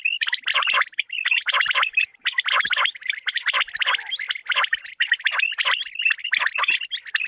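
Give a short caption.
Common quail (batair) calling.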